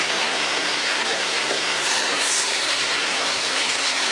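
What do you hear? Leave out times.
CSX freight train's hopper cars rolling past on the rails, wheels clattering, with a thin high squeal from the wheels.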